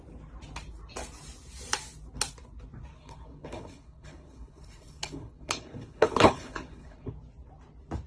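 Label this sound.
spoon stirring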